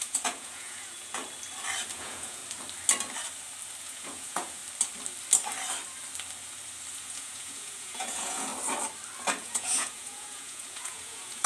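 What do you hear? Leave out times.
Onions and crushed garlic frying in mustard oil in a metal kadai, sizzling steadily while a flat metal spatula stirs them, scraping and knocking against the pan in frequent strokes.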